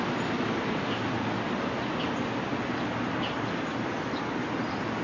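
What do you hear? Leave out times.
Steady low outdoor background noise.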